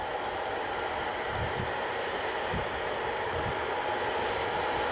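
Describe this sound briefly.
CFR Class 40 electric locomotive 40-0666-4 running slowly into the station: a steady mechanical running noise that grows gradually louder as it approaches, with a few low knocks.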